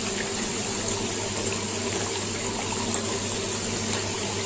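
Hot oil sizzling steadily around pieces of maida namkeen dough deep-frying in a pan.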